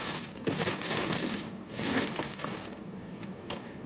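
Rustling and crinkling of plastic bags and foil-wrapped food being moved around inside a refrigerator, in a few short bursts over the first two and a half seconds, then quieter with a couple of faint ticks.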